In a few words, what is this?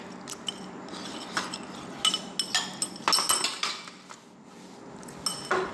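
tableware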